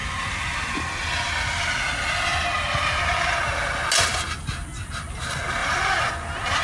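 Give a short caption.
Playground zip line trolley rolling along its steel cable, a whirring whine that grows louder as the rider picks up speed.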